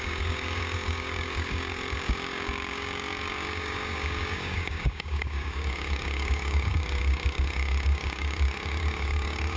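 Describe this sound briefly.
Racing kart engine held at high revs on track.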